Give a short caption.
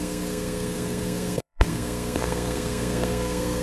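Steady electrical mains hum with hiss.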